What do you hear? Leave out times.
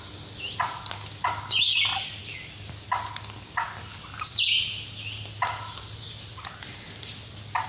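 Wild hen turkey calling: many short, sharp notes, some single and some in quick runs of several, repeated throughout.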